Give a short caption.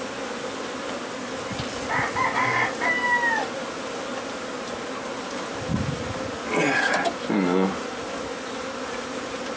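Honey bees buzzing steadily from an opened colony.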